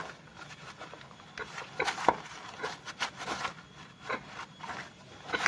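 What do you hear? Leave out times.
A cloth rag rubbing and wiping over a scooter's kick-starter gears and the inside of the crankcase cover, wiping off excess oil, in irregular scuffing strokes.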